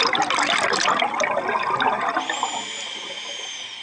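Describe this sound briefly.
Scuba diver breathing through a regulator underwater.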